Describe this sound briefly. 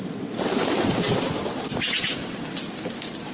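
A bird's wings flapping at a seed-block feeder.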